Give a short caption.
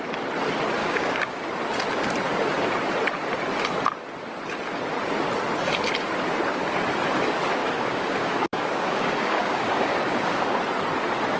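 Shallow river rushing over rocks, a steady wash of water noise.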